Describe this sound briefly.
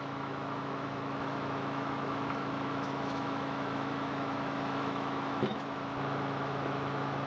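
Sawmill's diesel power unit and spinning circular blade running steadily without cutting, a loud constant hum whose note shifts slightly a couple of times. A few sharp wooden knocks from the cant being rolled over on the carriage with a cant hook.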